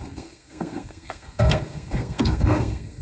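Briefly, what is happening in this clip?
Oil palm fruit bunches being thrown from a pickup into a steel dump-truck body.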